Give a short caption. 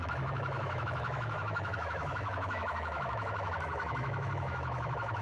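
Banks of horn loudspeakers and bass cabinets from competing DJ sound systems blasting at full volume, heavily distorted. A fast, warbling, siren-like tone rides over a deep, gliding bass line.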